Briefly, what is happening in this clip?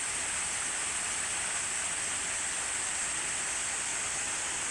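Water spilling steadily over a series of low concrete weirs in a small river: a continuous rushing.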